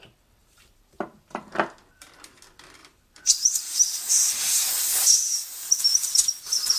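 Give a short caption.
Hand cleaning of freshly tapped holes in a cast-iron plate: light scraping and clicking of a small hand tool working the chips out of the holes.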